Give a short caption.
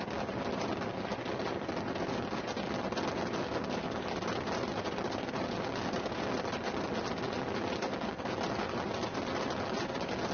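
A car driven at speed on a track: its engine running steadily, buried under heavy wind rush buffeting the microphone, with road noise.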